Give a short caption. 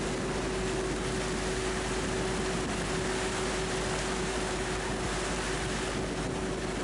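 Boat engine running at a steady cruise with a constant hum, under the rush of wind on the microphone and the wash of choppy water against the hull.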